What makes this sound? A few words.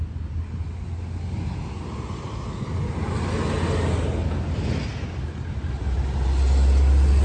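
road traffic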